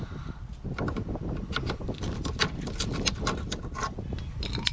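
Plastic pry tool working a plastic push clip loose from a 2015 Ford F-150's headlight trim: a run of irregular sharp clicks and taps of plastic on plastic, over a low rumble.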